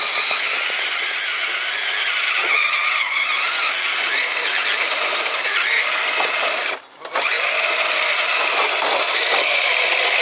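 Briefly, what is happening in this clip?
Axial SCX10 radio-controlled crawler's electric motor and geartrain whining as it crawls over rough ground, rising and falling.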